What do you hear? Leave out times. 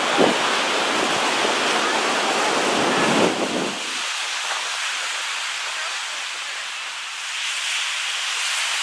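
Small waves breaking and washing up a sandy beach, a steady hiss of surf.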